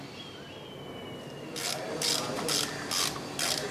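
Ratchet wrench being worked back and forth on motorcycle hardware during an oil service: short clicking strokes, about two a second, starting about two seconds in.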